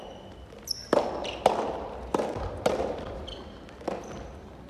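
Soft tennis rally: rubber soft tennis balls struck by rackets and bouncing on a wooden gym floor, a string of sharp hits each ringing on in the reverberant hall. Short high squeaks of players' shoes on the court come in between the hits.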